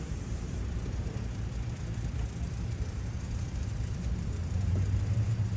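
A motor vehicle engine running with a steady low hum, which grows louder about four and a half seconds in.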